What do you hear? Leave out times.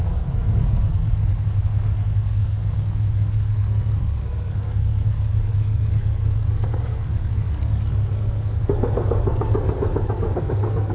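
Rapid machine-gun fire.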